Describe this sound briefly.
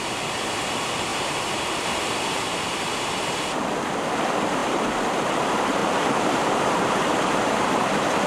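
Waterfall in a mountain stream: water rushing steadily over rock into a pool.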